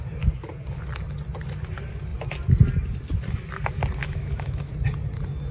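A cat clambering about inside stacked black plastic crates, making scattered knocks and scrapes on the plastic, with one louder thump nearly two and a half seconds in. A low steady rumble runs underneath.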